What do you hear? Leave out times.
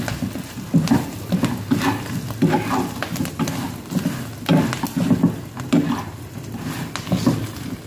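Fried vegetable balls being stirred and tossed with a plastic spatula in a non-stick wok, the spatula scraping and tapping the pan in irregular strokes over a light sizzle.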